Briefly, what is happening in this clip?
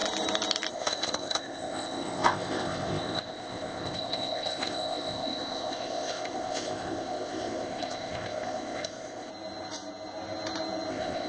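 A steady hum, with a few faint crinkles and ticks from a paper sugar sachet being torn open and shaken out into a plastic measuring spoon.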